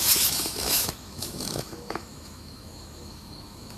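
Handling noise of a smartphone being moved and set in place: a rustling, bumping first second, then a few light clicks. A faint, steady high tone continues underneath.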